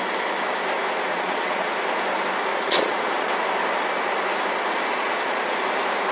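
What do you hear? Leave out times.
Heavy truck engine running steadily at idle.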